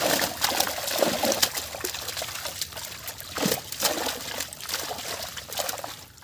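Live fish thrashing in a seine net pocket in shallow water, with water trickling and many irregular sharp splashes.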